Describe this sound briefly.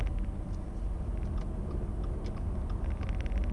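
Steady low rumble of a car's road and engine noise heard from inside the cabin while driving at speed, with a few brief clicks and rattles.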